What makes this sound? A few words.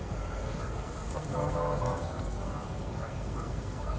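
poultry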